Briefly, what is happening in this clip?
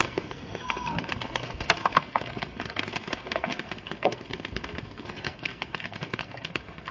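Paintball markers firing in rapid, irregular shots.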